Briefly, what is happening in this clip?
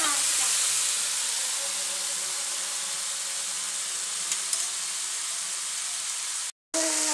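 Chicken pieces frying in a pan, a steady sizzle.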